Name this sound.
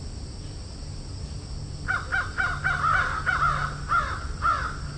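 animal call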